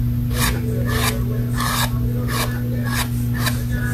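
Palette knife dragging white chalk paint across a canvas: faint scraping rubs in short repeated strokes, about one and a half a second.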